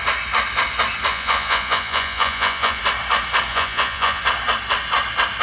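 SoundTraxx Tsunami sound decoder in an N-scale PRR J-1 2-10-4 model locomotive, playing steam exhaust chuffs through the model's small speaker. The chuffs are rapid and even, about five a second, over a steady hiss as the locomotive runs.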